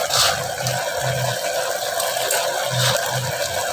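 Mutton cooking in its own juices in an aluminium pressure cooker: a steady low simmering hiss, with a few light clicks, one near the end as a spoonful of salt goes in.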